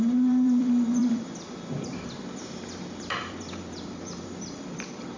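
A woman's closed-mouth "mmm" of enjoyment as she tastes a bite of sweet bread: one steady hum held for about a second. After it come faint small clicks and one light knock about three seconds in.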